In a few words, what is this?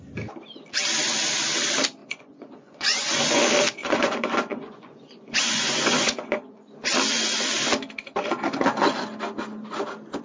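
power drill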